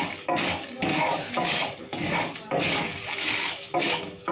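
A wooden spatula stirring and scraping whole spices and seeds as they dry-roast in a nonstick pan. The seeds rattle and rasp against the pan in repeated strokes, about two a second.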